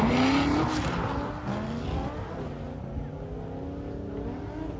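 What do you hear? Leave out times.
Two drift cars running in tandem, one of them a turbocharged 1.5JZ-swapped Nissan S13. Their engines rev up and drop off again and again through the drift, over tyres screeching in repeated bursts as they slide.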